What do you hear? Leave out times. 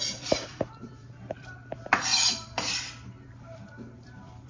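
Kitchen knife scraping and tapping on a wooden cutting board: a few soft swishes and several light, scattered knocks.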